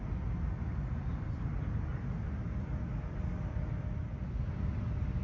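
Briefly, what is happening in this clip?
Steady low rumble and hiss of a Boeing 787-9 airliner's cabin.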